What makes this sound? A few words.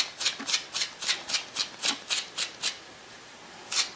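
grooming stone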